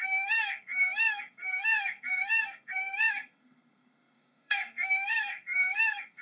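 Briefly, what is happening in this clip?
Peacock (Indian peafowl) calling.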